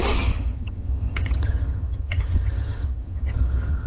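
Light clicks and ticks of a pry bar gently levering the clipped-in plastic wiring-harness plug out of an Allison 1000 transmission case, with a short scrape at the very start. A steady low hum runs underneath.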